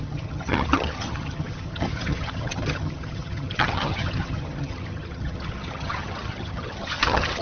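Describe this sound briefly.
Water splashing and knocking at a kayak's side as a hooked fish is netted, over wind buffeting the microphone.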